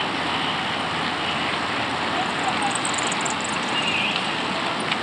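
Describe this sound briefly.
Steady ride noise from a bicycle on a park path.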